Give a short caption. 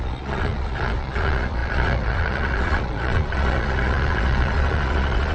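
Shibaura V52 tractor's engine running steadily.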